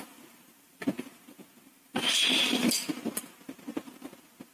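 Wooden shape-sorter pieces handled and set onto the pegs of the wooden board: a few light clicks and knocks, with a brief scraping sound about two seconds in.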